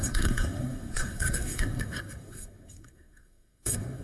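Metal ladle and serving fork clinking in a stainless steel pan of spaghetti and mussels as the pasta is lifted out: a quick run of clinks, the loudest about a second in.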